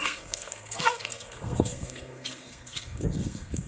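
A wet pit bull making a few short vocal sounds, with low bumps of the camera being handled near the end.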